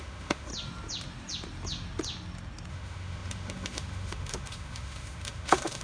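A bird calls a quick series of five falling whistled notes about a second in. Scattered sharp clicks follow, the loudest a single knock near the end, over a steady low rumble.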